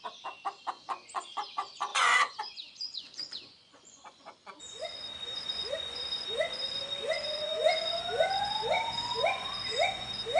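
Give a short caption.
A rooster clucking rapidly.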